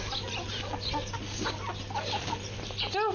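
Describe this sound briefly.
Chickens clucking.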